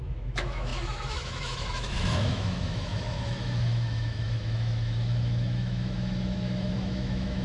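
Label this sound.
car engine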